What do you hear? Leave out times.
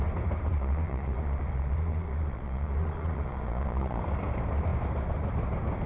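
Freight train of covered hopper cars rolling past close by: a steady, loud rumble of steel wheels on the rails.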